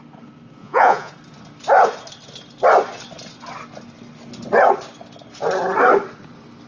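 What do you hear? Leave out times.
Brindle pit bull barking.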